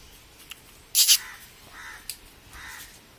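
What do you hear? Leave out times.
Crows cawing repeatedly in short, harsh calls.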